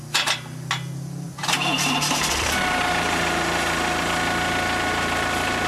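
3.5-litre four-cylinder Perkins diesel cranked on its starter motor, catching about one and a half seconds in and then running loudly and steadily, with a steady whine over the engine note.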